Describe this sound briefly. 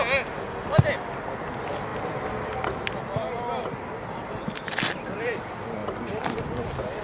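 Voices calling and shouting across an outdoor football pitch during play, with a few sharp knocks of the ball being kicked.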